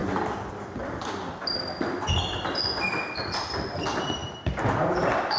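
Short, high squeaks of sports shoes on a sports-hall floor, many in quick succession at different pitches, with a few scattered knocks of a table tennis ball.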